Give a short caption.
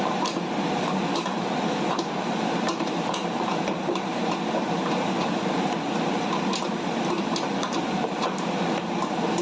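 Steady, loud machinery-like noise with scattered clicks and light knocks from hand work on a wooden cabinet fitted with casters.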